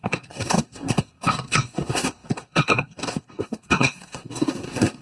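Ceramic plates handled and set down in a stack on a wooden table: a string of light, irregular clicks and knocks.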